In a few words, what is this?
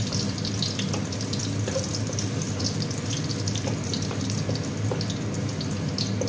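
frying garlic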